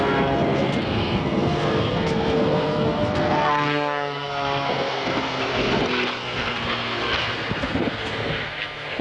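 Aerobatic biplane's propeller engine, its note rising and falling repeatedly through the manoeuvres, fading somewhat near the end.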